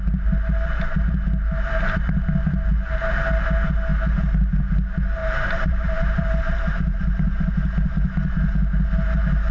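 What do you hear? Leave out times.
Combine harvester running in the field while harvesting: a steady low diesel rumble with the threshing machinery's hum wavering over it.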